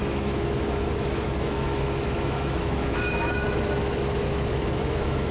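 Steady city-square ambience under the constant hum of an approaching tram. A brief high tone sounds about three seconds in.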